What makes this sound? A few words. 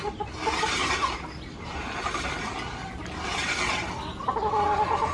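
chicken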